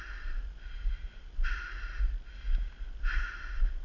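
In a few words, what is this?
breathing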